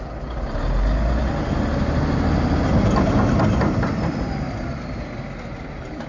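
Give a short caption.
1978 Autocar dump truck's 400 Cummins diesel engine running.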